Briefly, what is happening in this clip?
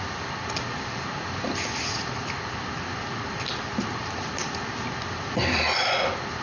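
A signer's faint body and mouth noises in a quiet small room.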